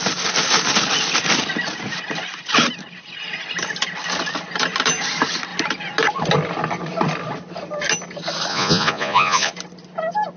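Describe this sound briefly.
Hands handling a paper takeout chicken box and plastic food containers.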